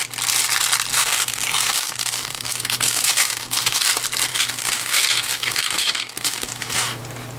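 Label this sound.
plastic bag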